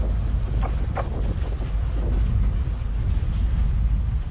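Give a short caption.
Hungarian-built D1 diesel multiple unit rumbling low and steady.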